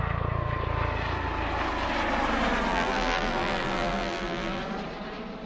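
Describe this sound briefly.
A propeller airplane flying past: its engine drone swells in, drops in pitch as it passes.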